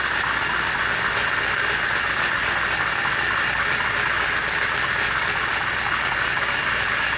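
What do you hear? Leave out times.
Toy car's small battery-powered electric motor and gears whirring steadily as it drives.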